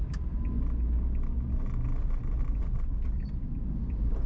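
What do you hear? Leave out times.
A car driving through city streets, heard from the car: a steady low rumble of engine and road noise.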